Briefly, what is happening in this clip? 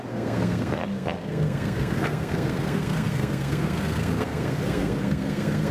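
Old Japanese sedans' engines and exhausts running as the cars pull away slowly.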